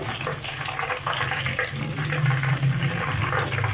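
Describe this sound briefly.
Batter-coated chicken pieces deep-frying in hot oil in a wok, a steady sizzle and crackle, with scattered clicks and scrapes of a metal slotted spatula against the pan as the pieces are lifted out. A low hum runs underneath. The sizzle is the sound the cook takes as a sign that the pieces are cooked through to the inside.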